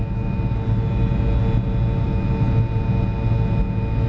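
Steady airliner cabin noise in flight: a loud, even rumble of the jet engines and airflow, with several steady whining tones over it.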